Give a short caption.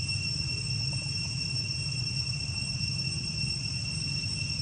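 Steady high-pitched insect drone, one unbroken tone with a fainter one an octave above, over a low rumble.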